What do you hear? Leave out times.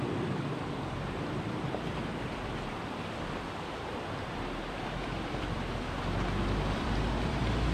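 Creek water rushing over rocks at a 4WD crossing.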